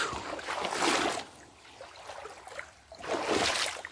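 A person wading through shallow creek water and soft mud: two splashing steps, one at the start and a second about three seconds in.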